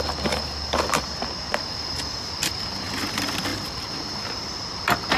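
Insects trilling steadily at night, a thin high continuous chirr, with scattered light clicks and knocks. Two sharper metallic clacks come near the end as a folding aluminium windscreen is set around a mess tin on a small camp stove.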